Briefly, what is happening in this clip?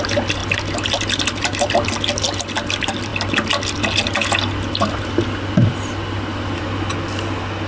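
Wire whisk beating gram flour into yogurt in a bowl: a quick, continuous scraping and rasping.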